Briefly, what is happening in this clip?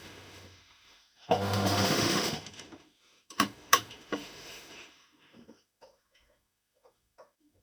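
Sewing machine stitching in two short runs.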